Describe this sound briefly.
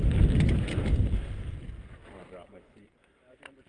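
Mountain bike riding down a dirt singletrack, heard on a bike- or body-mounted camera.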